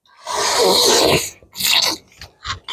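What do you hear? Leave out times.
Mouth sounds of people eating noodles and chicken.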